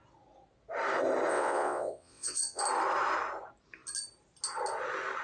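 A person breathing out forcefully three times, each breath a noisy rush about a second long, with short metallic clinks of bangles between the breaths.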